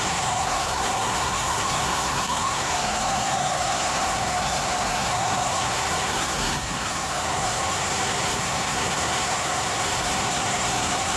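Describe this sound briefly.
Skoda Felicia 1.6 MPI (AEE) four-cylinder petrol engine idling steadily, with a steady high tone running through the engine noise. These are the first audible symptoms of an engine failure later diagnosed as worn piston rings and valve stem seals, a damaged first cylinder and a cylinder head needing overhaul.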